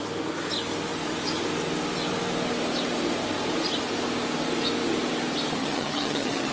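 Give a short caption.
Steady background hum and hiss.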